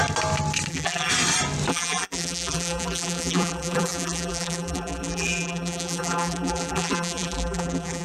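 Cheese sandwich sizzling on an electric contact grill, with clicks and clatter of kitchen work. The sound drops suddenly about two and a half seconds in and goes on as a quieter hiss with a few scattered clicks.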